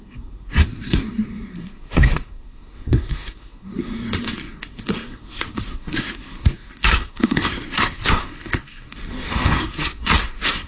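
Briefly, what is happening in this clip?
Cardboard shipping box being opened by hand: packing tape and cardboard tearing in irregular rips, with crinkling and knocks.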